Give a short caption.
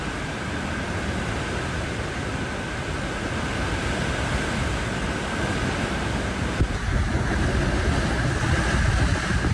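Hurricane eyewall wind: a loud, steady rush buffeting the microphone.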